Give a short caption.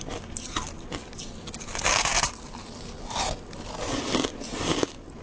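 Refrozen shaved ice coated in green powder being bitten and chewed close to the microphone: a dense run of crisp crunching and crackling.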